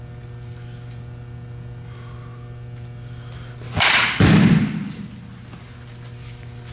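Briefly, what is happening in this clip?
Baseball bat striking a ball off a batting tee with a sharp crack.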